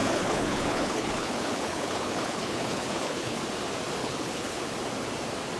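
Steady rushing wash of ocean surf at a coastal sea cave, even and unbroken, fading very slightly over the few seconds.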